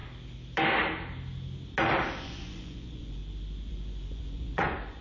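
Broom head slamming down on a tiled floor to squash a wolf spider, three hard separate strikes, the last one near the end.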